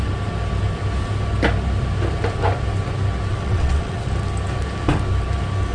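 Steady low hum of a stove heating a frying pan of olive oil and a garlic clove, with a few faint clicks from the warming pan. The oil is heating but not yet sizzling.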